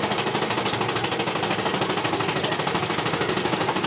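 Big Thunder Mountain Railroad mine-train roller coaster running along the track, a loud, fast, steady rattle heard from a seat on the moving train.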